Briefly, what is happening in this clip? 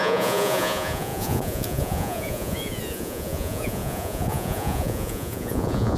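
Street workshop ambience: a steady machine hum with voices in the background.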